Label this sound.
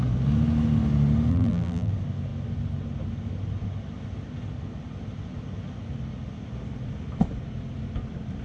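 4WD engine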